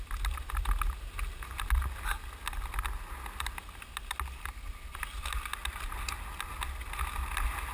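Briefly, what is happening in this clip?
Mountain bike descending a rough gravel trail, heard from a handlebar-mounted camera: low rumbling from the tyres and wind on the microphone, with rattling and frequent sharp knocks as the bike goes over bumps.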